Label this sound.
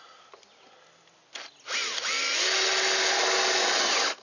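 drill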